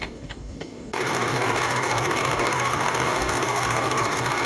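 Old film projector running, a steady rapid mechanical clatter over a low hum, which cuts in abruptly about a second in after a moment of faint room sound.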